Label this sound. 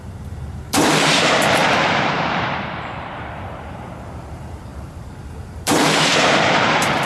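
rifle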